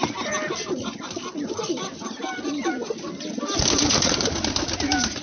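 Domestic pigeons cooing, short repeated coos overlapping throughout. About three and a half seconds in, a loud rustling burst lasts a second or two.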